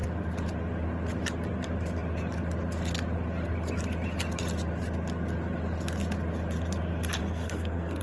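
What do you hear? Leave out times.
Photocards being slid into clear plastic binder sleeves: scattered small crinkles and clicks of handled plastic over a steady low hum.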